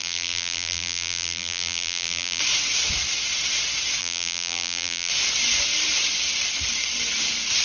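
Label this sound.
frying rice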